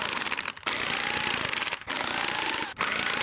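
Corded electric impact wrench hammering in four bursts of about a second each, backing off the threaded rods of a manual coil-spring compressor to slowly release the tension on a rear strut spring.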